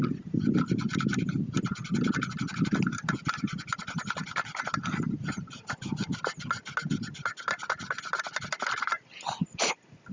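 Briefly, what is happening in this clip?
Rapid scratchy rubbing as the copper slip rings of a centre-pivot irrigation collector-ring head are scrubbed clean by hand.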